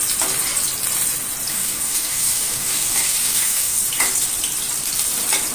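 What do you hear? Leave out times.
Batter-coated brinjals sizzling steadily in hot mustard oil in a metal kadai.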